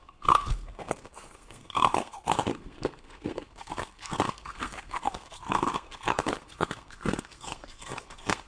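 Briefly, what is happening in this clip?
Hard ice cubes bitten and crunched between the teeth, close-miked.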